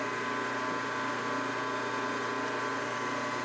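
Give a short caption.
Milling machine spindle starting up and running steadily with a whine of several tones, while an 11/64-inch HSS stub twist drill cuts a pilot hole in tool steel.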